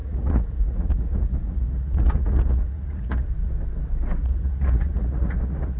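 Car ferry's engine droning low and steady under wind buffeting the microphone, with scattered sharp clicks and knocks.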